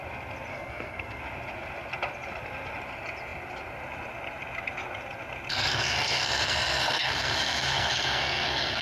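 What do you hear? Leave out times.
Tractor running steadily as it pulls a manure spreader across the field while spreading cattle manure. It slowly fades as it draws away.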